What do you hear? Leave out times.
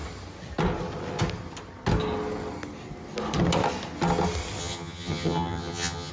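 Handling and movement noise of a person climbing and moving about in a roof space: scattered knocks, clicks and rustling.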